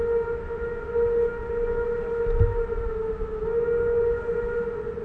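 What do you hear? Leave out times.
Steam whistle of the DRG class 01 express locomotive 01 150 blown in one long steady blast.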